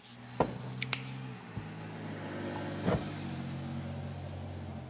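Small electric motor of a handheld power tool running at a steady speed for about five seconds, with a few sharp clicks along the way.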